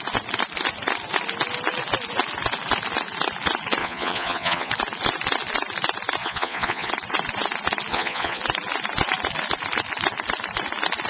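Crowd applauding: dense, steady clapping that cuts off suddenly near the end.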